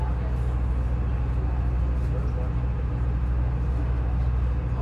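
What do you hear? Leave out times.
Sightseeing tour boat's engine running steadily: a loud, even low hum, with passengers' chatter faintly behind it.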